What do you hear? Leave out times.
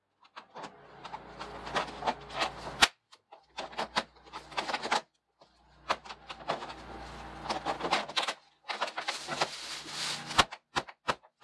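Vinyl siding panels clicking, rattling and scraping as they are worked by hand, a screw hooked into the panel's lock to pull it down. Irregular clatter with many sharp clicks and a couple of short pauses.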